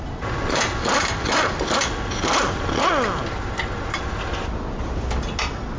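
Power tool working on a car: six or so short, loud bursts about a half to three and a half seconds in, the last ending in a falling whine, over a steady low hum, with a few light clicks later.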